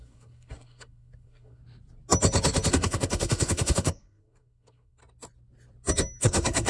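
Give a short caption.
Rapid light hammer taps, metal on metal, from a claw hammer driving a flathead screwdriver against a headless steering-lock shear bolt on a BMW E39 steering column to work it loose. They come in four quick runs.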